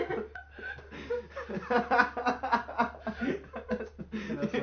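A man laughing, a long run of chuckles.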